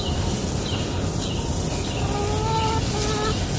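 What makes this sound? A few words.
chicken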